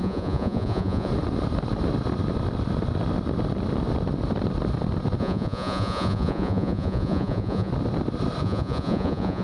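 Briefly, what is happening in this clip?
Steady wind rumble on the microphone of a motorcycle riding at cruising speed, a BMW R1200GS boxer twin, with engine and road noise mixed in beneath it.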